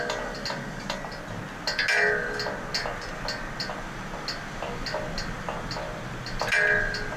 Quarantine town. Winter and snow. Flag poles playing in the wind.
Utenos rajono savivaldybė, Utenos apskritis, Lietuva, 20 January 2021